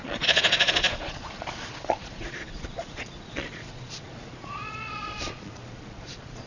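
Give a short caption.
Samoyed puppies, about three and a half weeks old, whining in high, squealing cries.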